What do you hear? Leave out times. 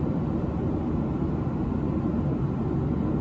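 Steady cabin noise of a Boeing 737 airliner in flight: the even drone of its jet engines and the rushing air, heard from inside the cabin.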